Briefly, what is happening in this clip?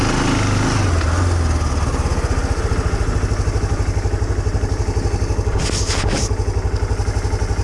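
Off-road vehicle engine running continuously on a trail ride, its pitch rising and falling as the throttle changes.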